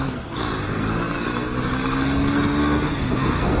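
Yamaha Fazer 250 single-cylinder engine pulling hard under open throttle while riding, its note climbing steadily for a couple of seconds and then dropping away near the end as the throttle eases or the rider shifts.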